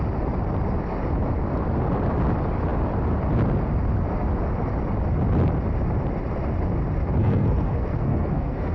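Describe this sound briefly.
Steady wind rush and road noise on the microphone of a moving vehicle, swelling briefly a few times.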